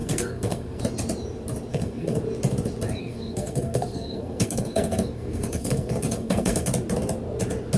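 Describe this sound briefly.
Typing on a computer keyboard: irregular runs of quick keystroke clicks with short pauses between them, over a faint steady hum.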